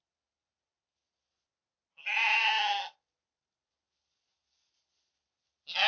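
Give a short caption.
Sheep bleating.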